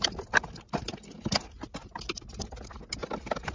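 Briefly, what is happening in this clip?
Hands picking and peeling hot glue off a small lead-acid battery's terminal connectors in a plastic battery compartment. The wires and plastic make an irregular run of small clicks, taps and crackles.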